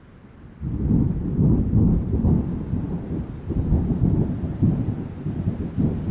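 Deep, rumbling storm noise that starts suddenly about half a second in and then rises and falls unevenly in gusts.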